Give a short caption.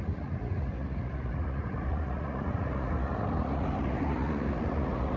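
Street traffic.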